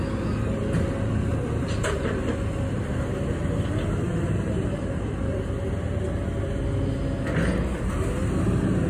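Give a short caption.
Natural-gas-powered garbage truck engine running with a loud, steady hum.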